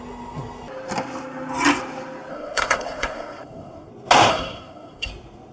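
A metal baking tray of freshly baked madeleines is banged down once on the worktop about four seconds in: one sharp clang with a short ring. The knock forces the steam out of the hot cakes so they don't shrink. Before it come a few light clicks and knocks as the tray is handled.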